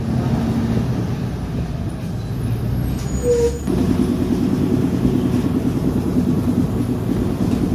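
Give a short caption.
City bus heard from inside, its diesel engine and drivetrain running with a steady drone and rattle.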